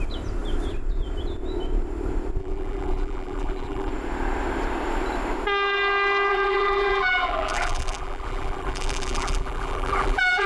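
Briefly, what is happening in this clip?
Newag Dragon E6ACTd locomotive approaching on its diesel engine with a steady low rumble.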